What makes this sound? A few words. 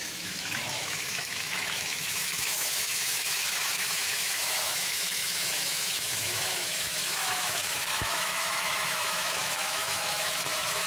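frying fish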